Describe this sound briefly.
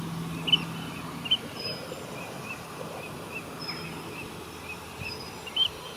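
Birds calling.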